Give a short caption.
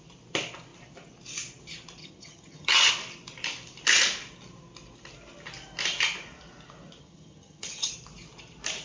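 Plastic toys clicking and knocking: a toy fishing rod and hard plastic fish toys tapping against each other and an orange plastic basin. Scattered light taps.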